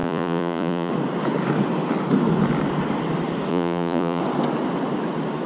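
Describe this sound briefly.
Steady wind noise on the microphone mixed with the wash of choppy sea water around a kayak, an even rushing hiss with no distinct events.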